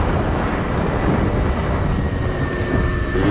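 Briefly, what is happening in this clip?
Yamaha Zuma scooter's two-stroke engine, fitted with a Malossi 70cc cast big-bore kit and a Malossi flip pipe, revving up and down over and over as the throttle is worked while riding. Its pitch rises and falls in quick repeated surges.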